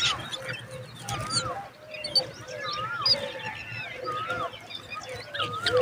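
Birds calling: a short rising-and-falling whistled note repeated about once a second, over many quick high chirps.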